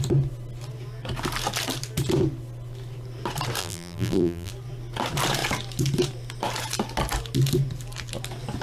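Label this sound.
card packs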